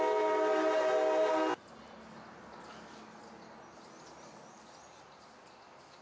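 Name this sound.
train horn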